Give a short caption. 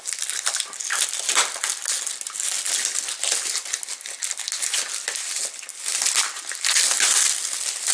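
Plastic shrink wrap being torn and peeled off a DVD box set.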